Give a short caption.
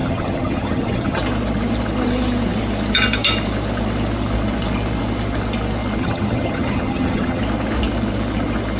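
Ripe plantain slices sizzling steadily in hot oil in a frying pan.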